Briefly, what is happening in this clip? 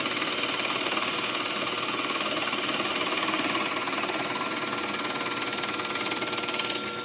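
Drill press running with a Forstner bit boring into a wooden board.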